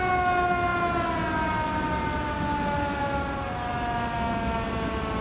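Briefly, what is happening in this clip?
Fire engine sirens wailing as the trucks pass.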